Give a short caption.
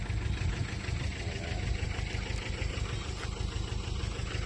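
Three-cylinder diesel engine of an Airman PDR-90S portable air compressor running steadily at idle.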